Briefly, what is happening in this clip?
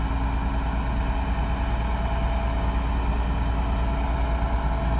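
Heavy dump truck's diesel engine running steadily while its hydraulic hoist lifts the tipper body to dump sand.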